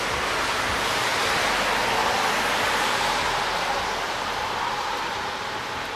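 Cars driving past on a wet road: a steady hiss of tyres on wet asphalt that swells about one and a half to two and a half seconds in and then slowly fades.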